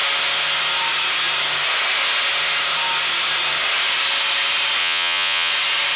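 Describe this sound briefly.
Angle grinder grinding the edge of a steel lawn mower blade to sharpen it: a loud, continuous grinding with the motor's whine dipping slightly in pitch now and then.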